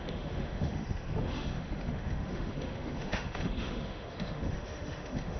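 Wind buffeting a GoPro Hero 7's microphone on a moving bicycle, a steady low rumble with tyre noise from the paved path. A sharp click about three seconds in.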